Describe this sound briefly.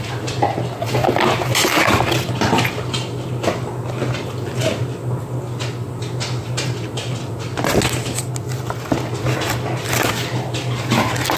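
Kitten chewing and pawing at the torn edge of a cardboard box from inside, giving irregular bouts of crinkling and tearing cardboard with a few sharp knocks.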